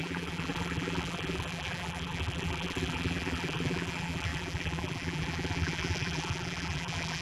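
Asphalt paver's diesel engine running steadily at a constant low rumble while the paver lays asphalt.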